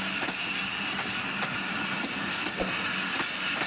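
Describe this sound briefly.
Pakistan Railways passenger coaches of a departing train rolling past, their wheels clattering on the rails over a steady rumble.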